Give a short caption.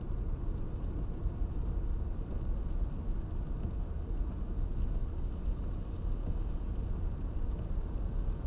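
A car driving on a wet road in rain, heard from inside the cabin: a steady low rumble of engine and tyres with a faint hiss of water.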